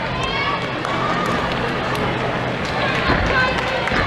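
Indistinct voices and chatter of many people in a large hall, with a few scattered knocks.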